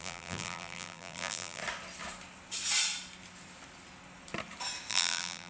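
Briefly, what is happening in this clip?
Kitchen objects handled on a countertop.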